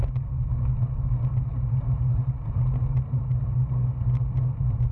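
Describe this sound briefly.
Wind buffeting the microphone of a GoPro on a moving road bicycle: a loud, steady low rumble.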